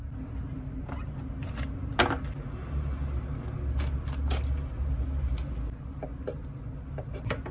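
A few sharp clicks and knocks of a kitchen knife on a wooden cutting board and a foil cheese wrapper as brie is cut, the loudest about two seconds in, over a low steady hum.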